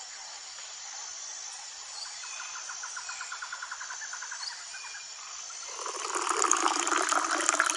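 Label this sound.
pouring water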